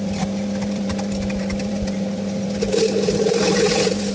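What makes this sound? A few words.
pencil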